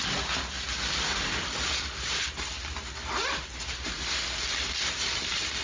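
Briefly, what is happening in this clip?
Zipper on a Graco Pack 'n Play fabric carry bag being unzipped in a series of pulls, with the bag's fabric rustling as it is handled and opened.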